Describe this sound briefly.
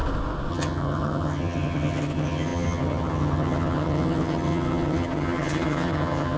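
Mercedes-Benz Citaro G C2 articulated bus's diesel engine idling steadily.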